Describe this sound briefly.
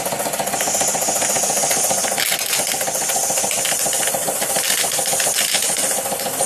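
Wilesco model steam engine with a vertical boiler running steadily at speed, a rapid even mechanical patter.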